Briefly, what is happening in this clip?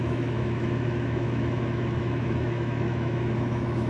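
Steady low mechanical hum that holds level and pitch without change.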